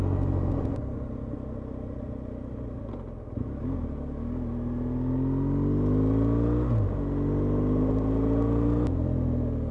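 BMW motorcycle engine heard from the rider's helmet, with wind rush. The engine eases off, then accelerates with a rising pitch, and the pitch drops at gear changes about six and a half and eight and a half seconds in.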